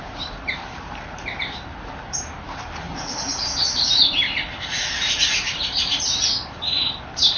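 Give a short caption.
A hand-fed zebra finch × owl finch hybrid chick giving high-pitched begging calls.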